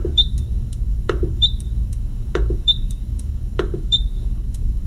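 Rain Master Eagle Plus irrigation controller's Press/Enter knob pressed four times, about once every second and a quarter. Each press gives a click followed by a short high beep from the controller as another day is marked in the program schedule, over a steady low hum.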